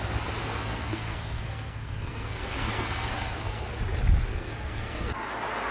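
Small waves washing on a pebble-and-shell beach, with wind rumbling on the microphone. About five seconds in, this cuts to a different, lighter outdoor background hiss.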